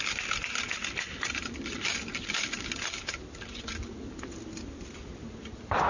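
Ramrod of an original military flintlock rifle tapping in the bore as a patched ball is rammed down: about four sharp, ringing clicks a second that stop about three seconds in. Near the end comes a short rushing noise.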